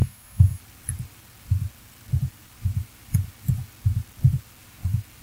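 Computer keyboard keystrokes picked up as faint, dull thumps with light clicks, about two a second at an uneven pace, as numbers are typed into a table.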